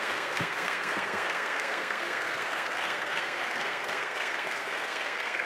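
A large audience of legislators applauding steadily.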